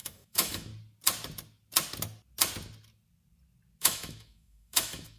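1927 Remington 12 manual office typewriter typing slowly, one key at a time: about eight separate typebar strikes, each a sharp clack with a short rattle after it, with a pause of over a second near the middle.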